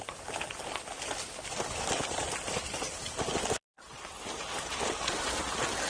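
Gravel bike tyres rolling over a rough track, a steady crackly crunch with a low rumble underneath. It cuts out for a moment just before four seconds in.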